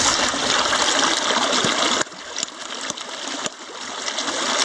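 Shallow creek water rushing and splashing over rocks, a steady hiss of running water. It drops in level a little past the middle and swells back near the end, with a few light clicks.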